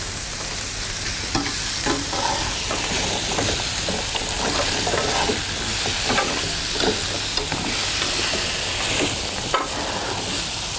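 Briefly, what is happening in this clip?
Food sizzling in a hot pan, with a utensil stirring and scraping against the pan in frequent short clicks and knocks over a steady frying hiss.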